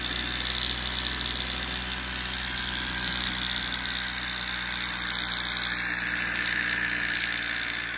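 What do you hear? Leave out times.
Small high-speed hot-air Stirling engine with a horizontal flywheel, heated by an alcohol burner, running fast with a steady mechanical running noise.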